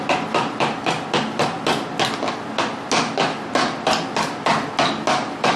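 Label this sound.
knocking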